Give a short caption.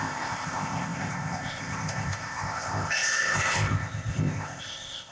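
Freight train's loaded open box wagons rolling past close by, a steady heavy rumble and clatter of steel wheels on the rails.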